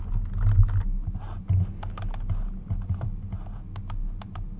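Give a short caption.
Computer keyboard keys and mouse buttons clicking in short irregular clusters, over a low steady hum.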